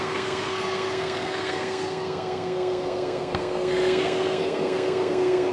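Carpet extraction machine's vacuum motor running steadily, a continuous suction noise with one held tone, drawing rinse water back out of the carpet.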